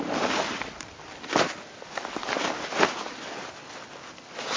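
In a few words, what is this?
jacket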